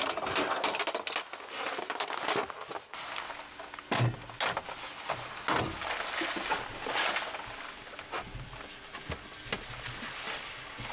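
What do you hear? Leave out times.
Rustling and clattering of a wooden pegboard tool panel being handled and fitted against a van's interior side wall.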